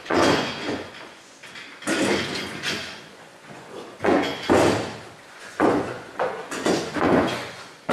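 Chairs being carried and set down on a hard floor: a series of about eight sudden knocks and scrapes, each dying away within a second.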